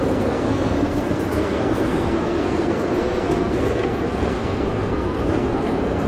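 Metro escalator running: a steady, continuous mechanical drone with a faint hum in it.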